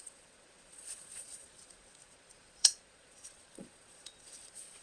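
Titanium frame-lock folding knife on a ceramic ball bearing pivot being closed, with faint small clicks and one sharp metallic click about two and a half seconds in as the blade snaps shut, then a soft low knock about a second later.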